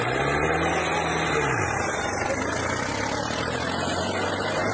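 New Holland tractor's diesel engine revving up and back down over about the first two seconds, then running at a steady speed.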